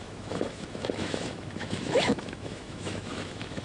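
Short, irregular rustles and scrapes of camping gear being handled at a tent doorway, loudest about two seconds in.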